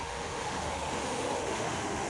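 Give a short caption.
Class 37 diesel-electric locomotive passing close by, hauling tank wagons.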